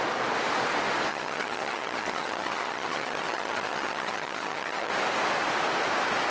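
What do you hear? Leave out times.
Swollen, muddy mountain river in flood, its turbulent water rushing over rocks in a loud, steady roar.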